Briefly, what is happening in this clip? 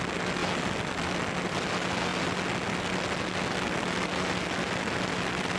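Loud, steady wind rush over the microphone of a camera riding on a flying electric RC motor glider, with the faint hum of its motor and propeller.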